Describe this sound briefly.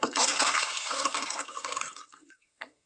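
Water poured from a bowl over raw chicken pieces on a plate, splashing and draining into a pan below as the chicken is rinsed. It comes in three pours.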